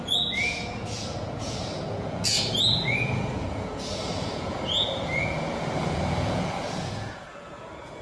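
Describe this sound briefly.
Black drongo calling.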